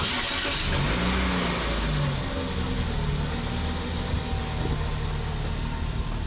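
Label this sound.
car engine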